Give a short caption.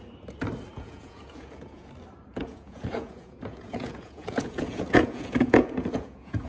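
Cardboard boxes and packaging being handled and opened: irregular thunks, scrapes and rustles.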